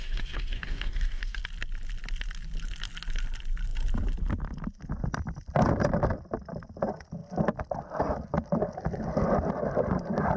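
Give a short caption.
Muffled underwater sound.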